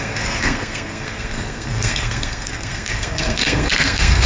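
Gravel crunching and rattling as a radio-controlled Cat D8T bulldozer model pushes through it with its blade and tracks. The crackle is sparse at first, then grows denser and louder from about halfway through.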